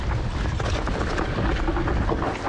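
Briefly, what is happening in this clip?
Wind buffeting the helmet or bike camera's microphone as a mountain bike runs down a rough trail, with the frame and components rattling and knocking over the ground.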